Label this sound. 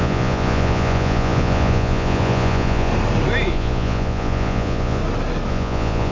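light aircraft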